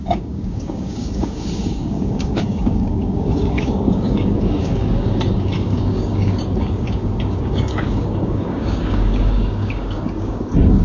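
Two people quietly chewing big mouthfuls of soft, doughy stuffed cookie, with faint mouth clicks. A short low thump comes near the end.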